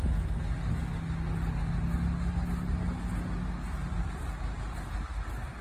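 Narrow-gauge diesel locomotive idling: a steady low engine drone that eases off slightly about four seconds in.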